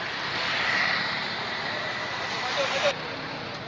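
Steady outdoor street noise: a crowd of people with indistinct voices, and traffic. The sound changes abruptly about three seconds in, where the upper hiss drops away.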